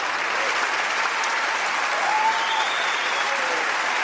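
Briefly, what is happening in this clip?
Large concert-hall audience applauding steadily.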